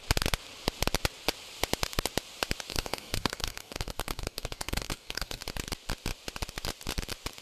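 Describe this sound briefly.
Magmaniacs cone fountain firework spraying sparks, with dense rapid crackling over a hiss.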